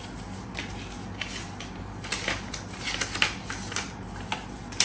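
Folded paper instruction leaflet being unfolded and handled: a run of crisp paper rustles and crackles, sharpest about three and a half seconds in and again just before the end, over a steady low hum.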